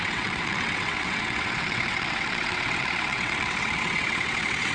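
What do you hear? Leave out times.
Sonalika tractor's diesel engine running steadily under load as it pulls a rotavator through a flooded paddy field.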